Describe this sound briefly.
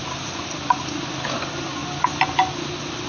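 Metal spoon stirring thick flour batter in a glass bowl, giving a few light clicks against the glass.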